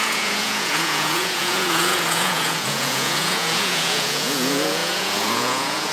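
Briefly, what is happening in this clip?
Street traffic passing close by: cars driving through one after another, their engines rising and falling in pitch as they pass and pull away, over a steady hiss of tyres on asphalt.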